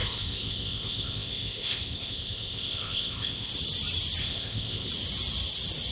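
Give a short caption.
Bushland ambience: a steady high-pitched insect chorus.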